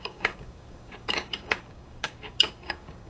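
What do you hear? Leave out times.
Sharp metallic clicks of a 19 mm wrench working the fork top cap of a 1970 Honda CL350 down tight, coming in irregular short runs with brief pauses.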